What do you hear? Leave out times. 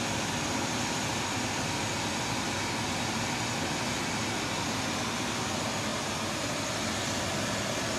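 Steady, even fan-like hiss throughout.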